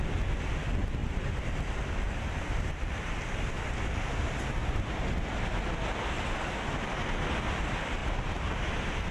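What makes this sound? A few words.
rain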